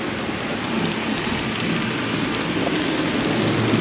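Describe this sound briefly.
HO-scale model trains running on the layout's track, a steady rattling hiss of wheels on rails.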